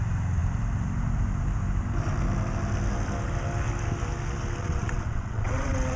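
Electric motor of a Syma Double Horse 7000 RC speed boat running as a faint steady whine over a loud low rumble; the whine's pitch shifts about five seconds in.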